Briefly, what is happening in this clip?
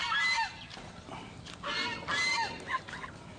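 Domestic white geese honking.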